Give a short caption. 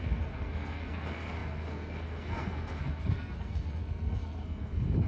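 A large engine running with a steady low hum, with a few short metal knocks and clanks.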